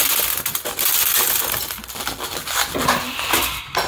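Dry, papery husk being torn and stripped by hand from a dried popcorn cob: a crackly rustling and tearing, loudest about a second in and dying away near the end.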